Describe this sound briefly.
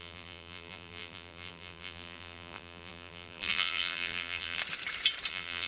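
Scattered clinks and knocks of a wok being handled.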